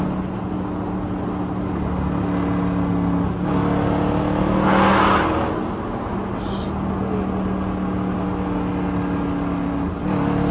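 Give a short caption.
Jeep's 5.7-litre HEMI V8 cruising at freeway speed, heard from inside the cabin: a steady engine drone under tyre and road noise, swelling briefly a few times.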